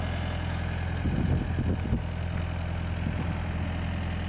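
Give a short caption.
Hyundai R555W-7 wheeled excavator's diesel engine running steadily.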